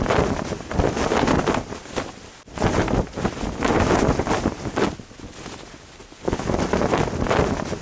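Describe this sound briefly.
Wind gusting.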